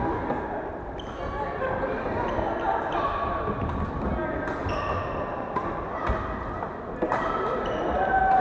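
Badminton rackets striking a shuttlecock in a rally: sharp hits every second or two, ringing in a large hall. The loudest smash comes near the end, with players' voices in the background.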